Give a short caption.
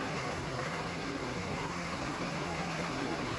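Large farm tractor's diesel engine idling with a steady, unchanging drone.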